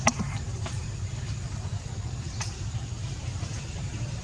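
Steady low outdoor rumble, with one sharp click shortly after the start and a fainter click about two and a half seconds in.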